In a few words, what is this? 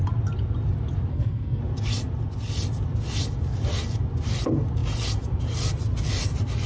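scrubbing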